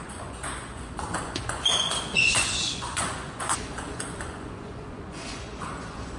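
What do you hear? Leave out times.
Table tennis rallies: the ball clicks sharply off the table and the rubber-faced paddles in quick runs of hits, in three separate rallies.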